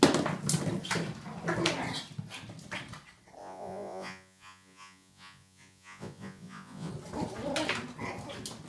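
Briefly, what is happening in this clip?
Pug puppy whining excitedly while wrestling a toy, with knocks and clicks of the toy and his claws on the hardwood floor.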